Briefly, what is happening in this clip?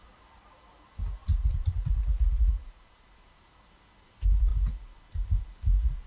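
Typing on a computer keyboard.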